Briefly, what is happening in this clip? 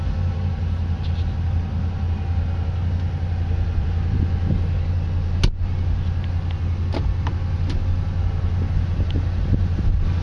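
Ram pickup truck's engine idling steadily, heard inside the cab as a low hum, with a few sharp clicks from hands on the interior trim.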